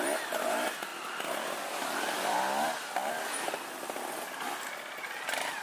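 Trials motorcycle engines revving in short blips, their pitch rising and falling again and again as the bikes are throttled on and off down a steep slope; more than one bike is running at once.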